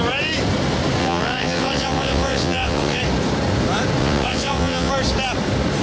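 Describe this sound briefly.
Small plane's engine and propeller droning loudly and steadily inside the cabin, with voices raised over it.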